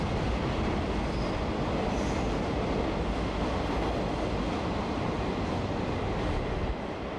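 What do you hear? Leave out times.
Electric-hauled freight train running past over the rails, a steady heavy rumble of the wagons' wheels.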